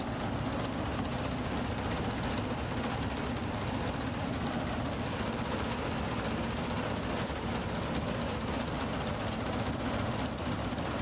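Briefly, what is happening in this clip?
Claas Matador Gigant combine harvester running steadily under load while harvesting, its engine and threshing machinery heard together from the open driver's seat.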